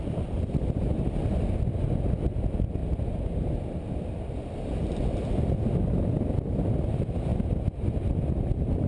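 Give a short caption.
Wind rushing over the camera microphone as a paraglider glides down in flight: a loud, steady low rumble.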